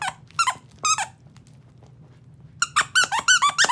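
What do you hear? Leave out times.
A plush squeaky toy being chewed by a Dobermann puppy.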